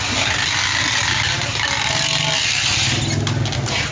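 An engine running steadily with a low hum, under a loud, even hiss of market background noise.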